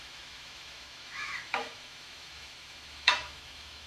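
Cubed liver frying in oil on a tawa sizzles steadily while a spatula stirs it. The spatula strikes the pan sharply twice, the second strike louder, about three seconds in. A crow caws once about one and a half seconds in.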